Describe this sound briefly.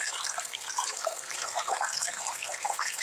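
Steady, crackly splashing of running water.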